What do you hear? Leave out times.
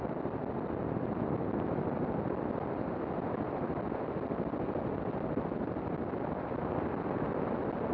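Helicopter in flight, its rotor and engine making a steady, unbroken noise as heard from a camera carried on board.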